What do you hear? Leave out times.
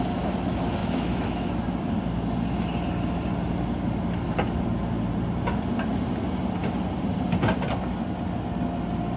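JCB 3DX backhoe loader's diesel engine running steadily under working load while the backhoe digs, with occasional short metallic clanks from the arm and bucket.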